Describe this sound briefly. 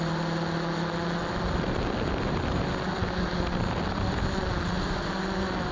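Camera drone's motors and propellers whining steadily, heard close up from the drone itself, the pitch wavering up and down a few times as the motors speed up and slow while it manoeuvres.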